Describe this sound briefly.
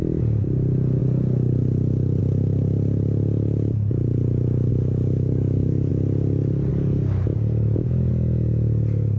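Yamaha MT-15's single-cylinder engine breathing through an aftermarket Akrapovic exhaust while riding, heard from the rider's seat. The engine note rises and falls repeatedly with throttle changes and gear shifts, with short drops in pitch between pulls.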